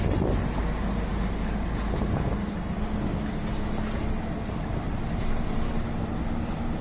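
Volvo FM420 truck's diesel engine running under way, heard from inside the cab over steady road noise, with a few brief knocks, the loudest about half a second in.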